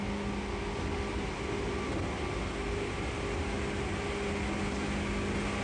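Seibu 2000 series electric commuter train running, heard from inside the car: a steady rumble of wheels and running gear, with a low electrical hum that fades out about a second in and comes back near the end.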